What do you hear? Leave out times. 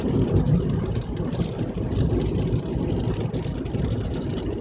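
Engine and road noise heard from inside a moving car: a steady low rumble that swells slightly now and then.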